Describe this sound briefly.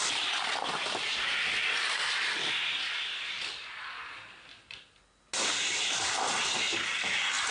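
Die-cast toy cars rolling fast down a plastic race track, a rushing rattle that starts at the release and slowly fades as they run away.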